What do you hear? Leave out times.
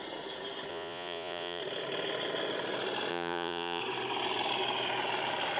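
Accurascale Class 37 model locomotive's factory-fitted DCC sound decoder playing the diesel engine sound through its onboard speaker as the model runs past.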